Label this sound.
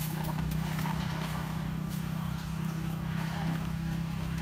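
motor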